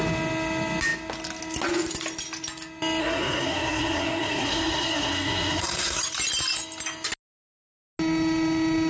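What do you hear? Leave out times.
Hydraulic press running with a steady motor hum while its platen crushes a decorative bottle ornament.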